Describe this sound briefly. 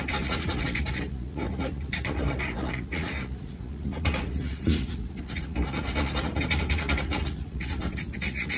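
Copic alcohol marker nib rubbing over drawing paper in repeated short shading strokes: a faint hiss that starts and stops with each stroke.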